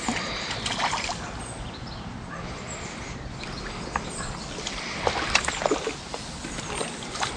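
Pond water splashing and sloshing as a landing net is pushed through it and a hooked fish thrashes at the surface. Scattered small clicks and knocks run through it.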